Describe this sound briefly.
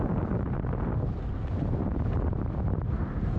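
Wind buffeting the microphone while riding an off-road motorbike around a dirt track.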